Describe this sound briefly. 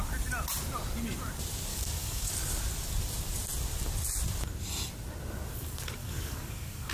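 Outdoor field ambience: a steady low rumble with faint distant voices, and a few sharp cracks or snaps scattered through it.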